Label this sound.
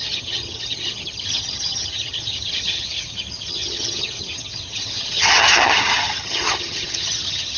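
cast net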